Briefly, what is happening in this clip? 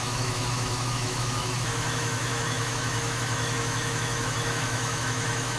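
KitchenAid Artisan stand mixer running with its wire whisk in the steel bowl.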